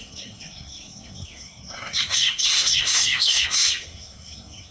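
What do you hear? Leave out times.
Common mynas calling, a fast chatter of short high chirps and squawks that comes in bouts.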